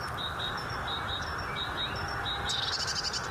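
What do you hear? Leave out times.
Great tit singing: short high notes repeated in quick phrases, over a steady hiss.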